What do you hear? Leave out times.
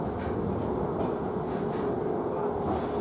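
Sakamoto Cable funicular car running downhill through a brick tunnel: a steady rumble of wheels on the rails with a steady hum and a few light clicks.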